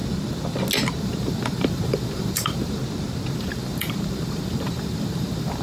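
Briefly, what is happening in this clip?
A lemon hard candy being sucked in the mouth: about half a dozen faint, sharp clicks as the candy knocks against the teeth, scattered among soft mouth sounds over a low steady room hum.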